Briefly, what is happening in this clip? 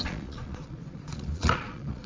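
Chef's knife chopping spring onions on a wooden cutting board.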